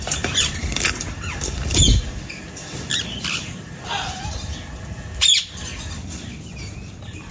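Parakeet squawks and short chirps, several scattered through, sharp and high. A loud thump comes with a squawk near two seconds in, and another loud squawk about five seconds in.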